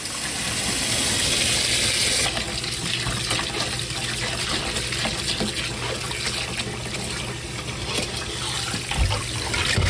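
Water pouring and running through a stainless steel mesh strainer full of hijiki seaweed in a steel sink, loudest for the first couple of seconds and then a steady stream. A sharp knock near the end.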